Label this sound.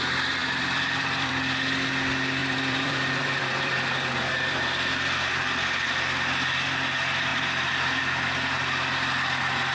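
disc mower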